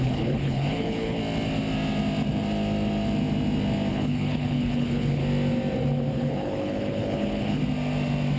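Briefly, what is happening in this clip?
De Tomaso Pantera race car's V8 engine running hard on track, heard from inside the cockpit.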